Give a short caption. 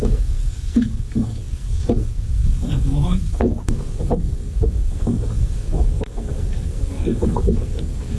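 Wind rumbling on the microphone over a boat on choppy water, with irregular slaps of small waves against the hull.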